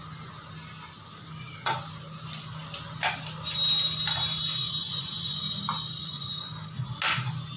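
Wooden spatula knocking and scraping as noodles are served from a cooking pan onto a plate: several separate clinks and knocks, the loudest near the end, over a steady low hum.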